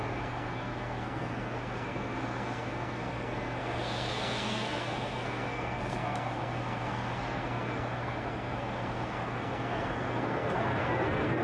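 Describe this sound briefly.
Boeing 737-800 jet engines, its CFM56 turbofans, on landing.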